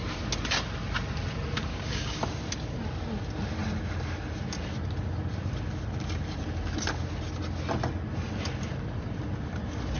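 Steady low hum inside a parked car, with scattered small clicks and knocks of someone reaching around the seats to pick up a dropped card.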